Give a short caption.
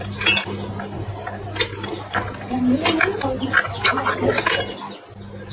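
Irregular clicks and taps of plastic wire-harness connectors and cables being handled and pulled from an amplifier circuit board, over a steady low hum.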